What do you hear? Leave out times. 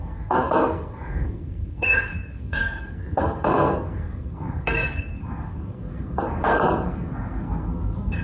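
Pair of steel competition kettlebells held at the chest clinking and ringing against each other.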